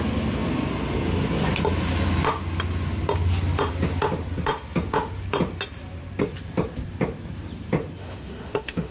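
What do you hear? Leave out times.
Butcher's cleaver chopping mutton on a chopping block.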